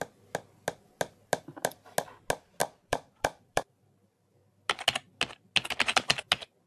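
Keyboard-typing-style clicks: sharp single clicks about three a second for roughly four seconds, a pause, then a quick flurry of clicks.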